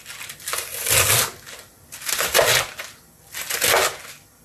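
Chef's knife slicing through napa cabbage leaves on a wooden cutting board: about three slow strokes, each a crisp crunch of the leaves ending in a tap of the blade on the board.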